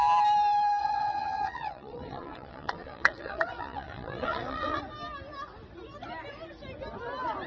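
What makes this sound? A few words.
horn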